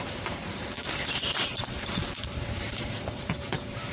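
Small metal pieces jingling and clinking in short, irregular bursts, starting about a second in.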